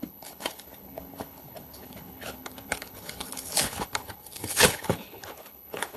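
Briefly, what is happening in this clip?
Cardboard trading-card hanger box being torn open by hand: irregular ripping and rustling of the paperboard.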